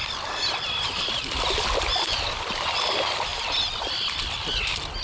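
A flock of seabirds calling over and over, many short high calls overlapping, over a low steady rumble.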